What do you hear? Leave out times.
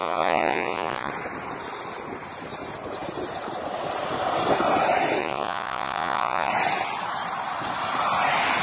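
Cars of a motorcade passing at speed one after another, their tyre and engine noise swelling and fading several times.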